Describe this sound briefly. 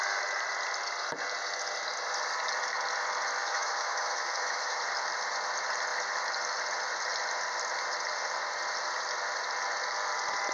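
Aquarium equipment running steadily.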